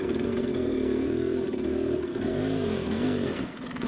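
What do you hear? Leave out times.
KTM 300 XC dirt bike's single-cylinder two-stroke engine being ridden, the revs rising and falling with the throttle.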